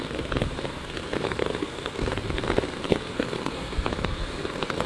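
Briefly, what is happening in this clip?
Steady rain, with many sharp drop hits close to the microphone.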